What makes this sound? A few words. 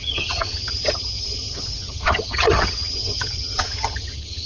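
water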